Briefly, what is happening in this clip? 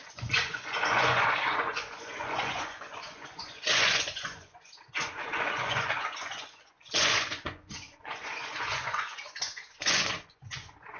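Water splashing and sloshing as small black siput sedut snails are washed by hand in a basin of water under a running tap, in irregular surges with sharp clatters between them.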